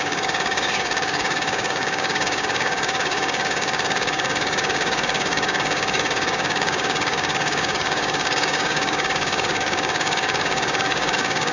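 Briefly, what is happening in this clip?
Black & Decker electric plunge router running steadily, its bit cutting a shallow recess into an MDF pattern along a guide template, a steady whine over the motor's noise.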